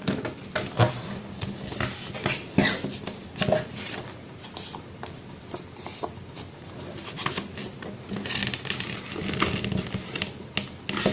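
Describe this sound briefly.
A sheet of printer paper being folded and creased by hand: irregular rustling and crinkling as the paper is turned and fingers press and run along the folds.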